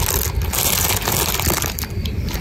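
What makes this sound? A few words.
plastic glove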